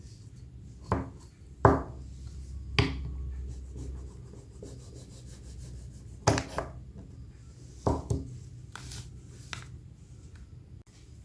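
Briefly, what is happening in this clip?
Kitchen knife cutting fresh produce on a cutting board.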